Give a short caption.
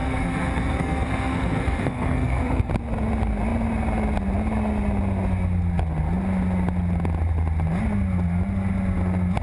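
Suzuki RG500's two-stroke square-four engine pulling hard at racing speed, heard from on board. The engine note holds fairly steady.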